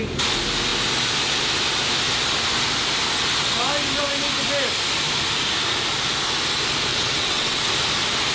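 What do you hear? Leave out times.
Car-wash spray wand rinsing a fabric convertible top: a steady hiss of water spray hitting the canvas.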